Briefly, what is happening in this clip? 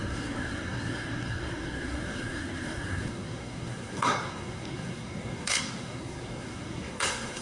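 Kitchen cooking sounds.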